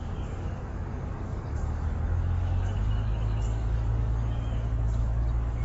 Soundscapes > Urban
AmbSubn-Summer Dawn Commotion, morning commuters, distant bridge traffic, birdsong, crickets QCF Gulf Shores Alabama Sony M10
Dawn along the Gulf Coast, summer, morning commuters, distant bridge traffic, birdsong, crickets.